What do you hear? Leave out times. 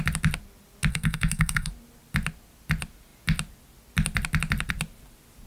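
Typing on an ai03 Vega mechanical keyboard with Gateron Ink Black V2 linear switches lubed with 205g0 and no switch films: single keypresses and quick runs of several strokes.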